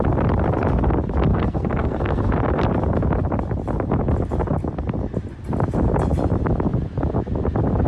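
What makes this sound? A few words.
wind noise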